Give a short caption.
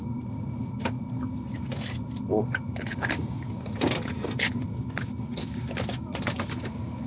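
Scattered clicks, taps and clothing rustles of people shifting in their seats and handling gear, over a steady low hum.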